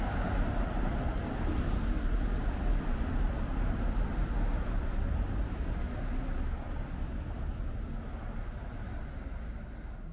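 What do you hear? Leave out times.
Road traffic on a busy multi-lane city street.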